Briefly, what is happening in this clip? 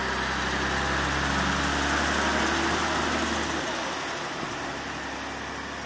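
Recovery truck driving through deep floodwater.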